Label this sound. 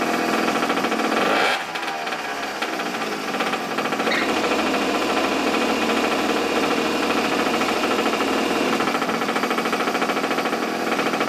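motorcycle engine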